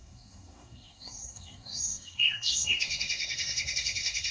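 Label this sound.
bird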